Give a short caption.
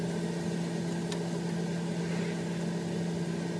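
Puris deep-frying in hot oil in a heavy pot, a steady sizzle over a steady low hum. A few faint light clicks as a steel slotted spoon touches the pot.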